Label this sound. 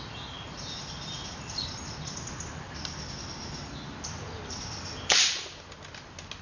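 rifle shots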